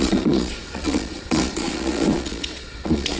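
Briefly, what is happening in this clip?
Small cardboard parcel being opened by hand: scattered rustles, taps and clicks of cardboard flaps and plastic packing being handled.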